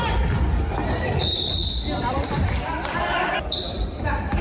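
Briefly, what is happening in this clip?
Indoor basketball game in an echoing gym hall: a ball bouncing on the hardwood floor, players' shoes scuffing, and indistinct shouts and chatter from players and onlookers.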